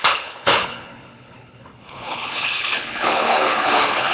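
Two sharp knocks, then a handheld power drill working into the steel base rail of a metal carport frame, a harsh grinding whine that builds over the last two seconds.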